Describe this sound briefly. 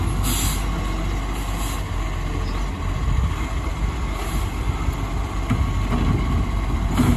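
Garbage truck's diesel engine running steadily while it works along the kerb, with a few sharp clanks and knocks as it handles the bins.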